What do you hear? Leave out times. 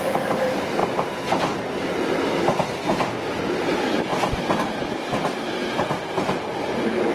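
Container freight train passing close by at a level crossing: a steady rumble of wagons with a continuous run of wheel clacks over the rail joints.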